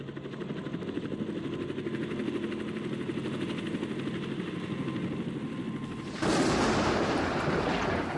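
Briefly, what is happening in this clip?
A low, rapidly pulsing hum fades in and holds steady.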